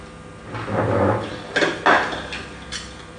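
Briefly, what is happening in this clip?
Flat metal scraper knocking and scraping frozen ice cream off a chilled metal cylinder and into a ceramic bowl: a handful of short clinks and scrapes.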